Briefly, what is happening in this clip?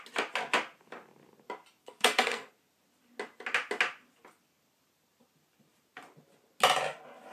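Small pool balls on a toy tabletop pool table clacking together and knocking against its wooden sides as a cat paws them about. The clacks come in four separate bursts with quiet spells between.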